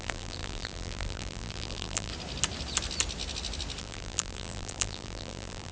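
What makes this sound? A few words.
camera dial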